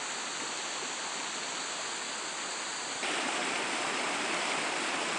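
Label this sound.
creek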